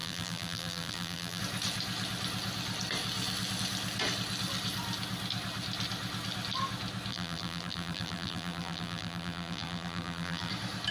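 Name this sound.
frying oil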